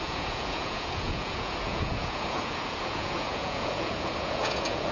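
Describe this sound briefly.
Hurricane wind and driving rain making a steady roar of noise that swells with the gusts, with wind buffeting the microphone.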